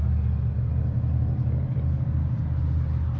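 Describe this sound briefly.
A motor vehicle engine running steadily.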